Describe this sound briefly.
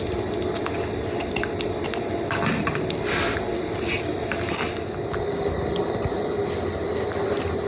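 Indian star tortoises biting and chewing leafy greens: faint, scattered crunches and clicks.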